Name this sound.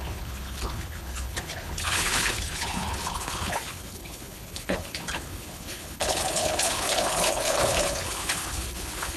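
frying food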